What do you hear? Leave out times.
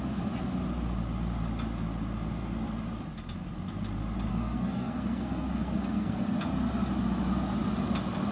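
JCB 3DX backhoe loader's diesel engine running under load and revving up and down several times as it works.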